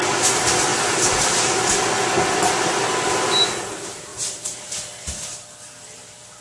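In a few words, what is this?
pouring sauce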